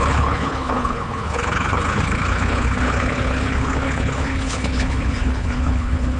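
Small diesel engine of a tubewell boring rig idling steadily, a constant low rumble with a steady hum.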